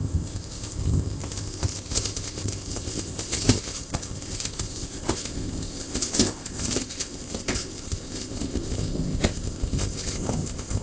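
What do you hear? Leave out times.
Bicycle ridden over pavement slabs and kerb edges: a steady low rumble of tyres and wind, broken by frequent irregular clicks and knocks as the wheels hit joints in the paving and the bike rattles.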